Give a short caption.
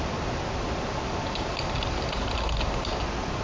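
Typing on a computer keyboard.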